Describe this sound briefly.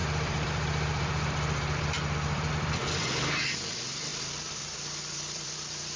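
Wood-Mizer LT15 band sawmill's engine idling steadily with a low, even hum.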